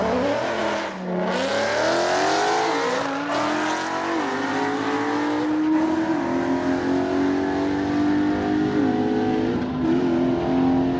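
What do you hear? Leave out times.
A Lamborghini Huracán Performante's V10 and a Ford Mustang making a side-by-side drag-strip launch at full throttle.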